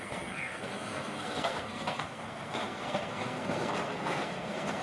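A Tosaden low-floor articulated tram rolls through a street intersection: steady running noise, several irregular clacks as its wheels pass over track joints and crossings, and a couple of brief faint wheel squeaks.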